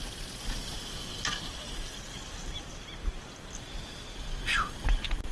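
Steady hiss of water and wind around a small fishing boat, with a sharp knock about a second in, then a short falling squeak and a few clicks near the end.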